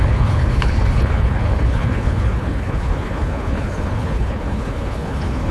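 Jet engines of a Boeing 737-800 at takeoff thrust, heard from across the airfield: a low, steady jet noise that slowly fades as the airliner lifts off and climbs away.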